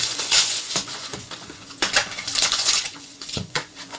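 Clear plastic wrapping torn and peeled off a Panini Obsidian football card box, crinkling and snapping in a few sharp crackles, the loudest about half a second in and more between two and three seconds in.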